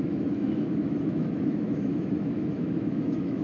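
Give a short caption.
Steady cabin noise of a twin-engine jet airliner descending towards landing: the even, low rumble of the engines and the airflow past the fuselage, heard from a window seat beside the engine.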